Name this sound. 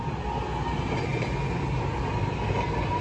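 train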